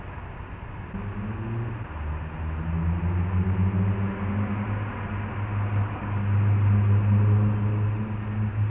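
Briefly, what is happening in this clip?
A car engine running nearby, heard as a low hum over street noise.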